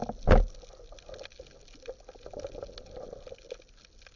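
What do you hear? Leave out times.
Muffled underwater water noise picked up by a camera in its housing.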